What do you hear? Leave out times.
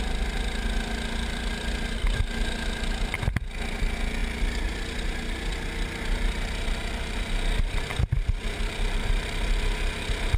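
Go-kart's small petrol engine running as the kart drives round the track, its pitch rising and falling with the throttle, heard from onboard with a heavy constant rumble. A few brief jolts break the sound now and then.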